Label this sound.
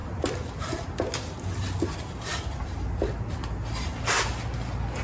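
tractor parts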